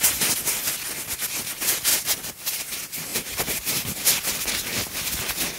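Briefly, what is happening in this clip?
Cotton balls rubbed and squeezed directly on the mesh grille of a Røde NT-USB Mini microphone, making close-up crackling and scratching with many small clicks.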